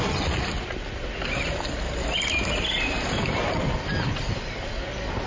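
Outdoor woodland ambience with a few short bird chirps, and light knocks and crunches as an RC scale crawler's tyres climb over rocks.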